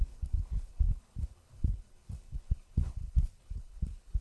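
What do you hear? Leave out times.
Hand sounds made right at a stereo microphone: fingers fluttering and hands moving close to the capsules, giving a dense run of soft low thumps mixed with crisp clicks.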